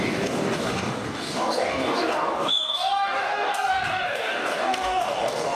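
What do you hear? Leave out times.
A basketball bouncing repeatedly on a gym floor amid players' indistinct voices, echoing in a large gymnasium.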